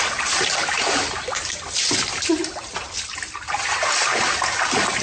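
Water splashing and trickling in a shallow garden pool as monkeys move through it, in irregular splashes. A louder splash and rush of water comes near the end as a monkey hauls itself out with water streaming off it.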